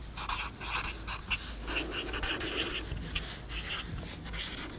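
Marker pen writing on a sheet of paper: a quick run of short strokes as a line of words is written out.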